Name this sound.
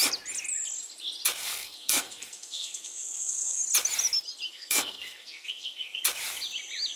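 trowel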